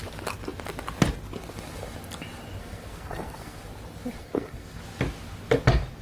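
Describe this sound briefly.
Drinking from a large plastic water jug, water sloshing, with scattered clicks and knocks as the jug is handled.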